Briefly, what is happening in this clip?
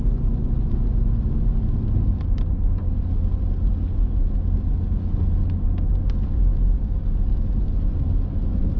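Car engine and tyre noise on a wet road, heard from inside the car.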